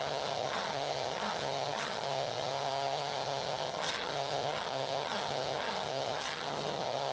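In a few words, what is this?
racing car engine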